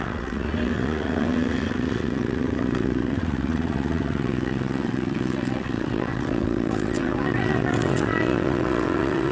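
An engine running close by, its pitch drifting up and down with a fast even pulse, under scattered voices.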